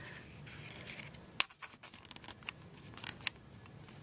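Hands handling a cardboard sample card over tissue paper: scattered light clicks and scrapes, the sharpest about one and a half seconds in.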